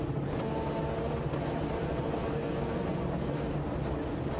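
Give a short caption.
Mazda RX-7's rotary engine heard from inside the cabin, pulling hard through the gears.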